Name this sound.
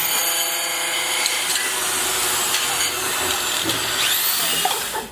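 electric motor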